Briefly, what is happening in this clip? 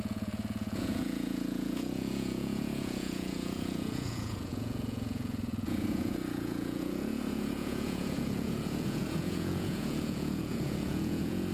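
Enduro motorcycle engine running under way.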